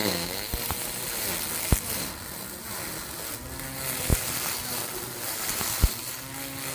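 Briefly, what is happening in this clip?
Small electric grass trimmer cutting thick grass: the motor whines.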